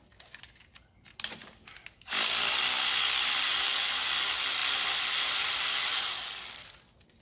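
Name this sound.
power ratchet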